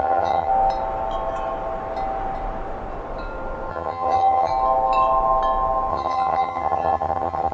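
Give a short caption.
Wind chimes ringing.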